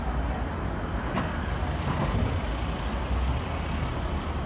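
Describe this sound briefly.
Distant city traffic: a steady low rumble of street ambience.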